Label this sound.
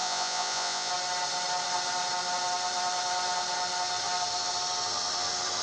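CNC router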